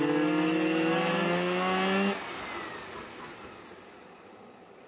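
Mazda RX-8's two-rotor Wankel rotary engine revving up under hard acceleration, its pitch rising steadily. A bit over two seconds in it cuts off abruptly as the throttle is lifted, leaving a much quieter engine sound as the car slows.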